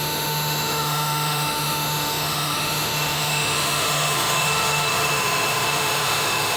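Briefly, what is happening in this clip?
Two-person tea harvester's small petrol engine running steadily at working speed as its curved cutter bar shears the tops of tea bushes.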